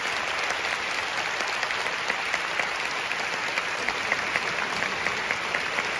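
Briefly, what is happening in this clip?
Concert audience applauding, a dense steady clapping that carries on throughout.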